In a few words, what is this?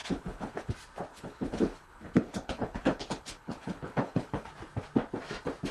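footsteps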